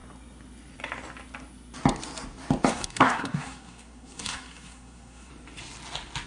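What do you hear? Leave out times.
Kitchen knife chopping and slicing vegetables (pumpkin, onion) on a wooden cutting board: separate sharp chops with pauses between them.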